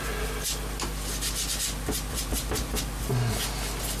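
A glue brush scrubbing decoupage glue over torn paper on a board, a run of quick, short scratchy strokes.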